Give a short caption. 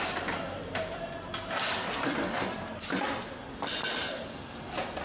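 Handling noise from a plastic Panasonic PABX unit being fitted against a wall among bundled cables.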